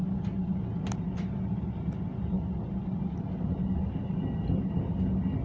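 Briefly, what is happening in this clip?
Tram running steadily, heard from inside the passenger cabin: a constant low rumble and hum with occasional short clicks and rattles.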